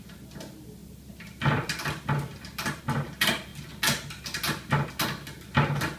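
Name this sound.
cabinet door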